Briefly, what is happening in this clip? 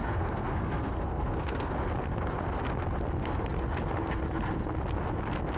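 Wind buffeting the microphone of a moving electric scooter: a loud, steady low rumble with small clicks and rattles scattered throughout.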